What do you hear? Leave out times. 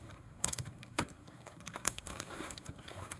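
Plastic strapping band strips being handled and woven, rubbing and clicking against each other as they are folded and pressed flat: faint, irregular crinkles and small clicks.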